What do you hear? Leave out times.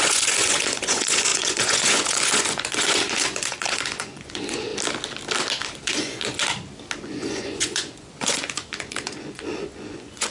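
Plastic snack bag of Mini Cheddars crackers crinkling and tearing as it is worked open.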